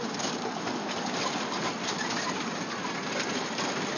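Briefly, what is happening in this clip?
A spinning amusement ride's cars in motion, a steady rushing, rattling noise with a few scattered clicks.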